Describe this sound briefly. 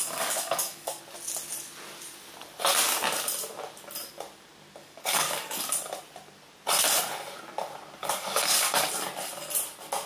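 Plastic ball-track cat toy clattering as two kittens bat at it, the balls rattling around the track in irregular bursts.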